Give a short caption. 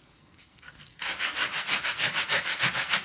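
Sanding block rubbed over a model glider wing in quick back-and-forth strokes.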